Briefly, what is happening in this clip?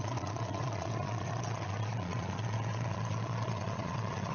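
Drag-racing pickup truck's engine doing a burnout on the wet pavement: it revs.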